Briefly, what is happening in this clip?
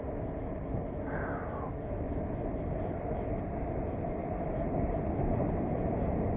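Wind and road noise from a bicycle ride, picked up by a handlebar-mounted GoPro in its waterproof case: a steady low rumble of wind on the case and tyres rolling on asphalt.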